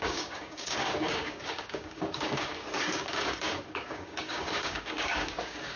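Irregular rustling, scraping and clicking of cardboard and plastic packaging as a toy drone and its parts are handled and worked out of the box.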